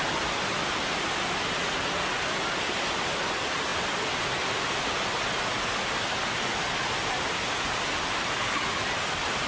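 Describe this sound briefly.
Waterfall pouring over rock, with water running across shallow rock ledges: a steady, unbroken rush of water.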